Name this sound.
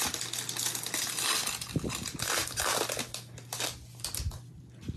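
card pack wrapper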